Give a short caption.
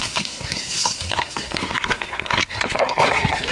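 Irregular light taps and knocks with rustling: the handling noise of small plastic toy figurines and the camera being moved.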